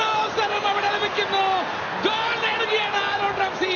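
Male football commentator shouting excitedly in Malayalam, in long high-pitched calls, over steady stadium crowd noise.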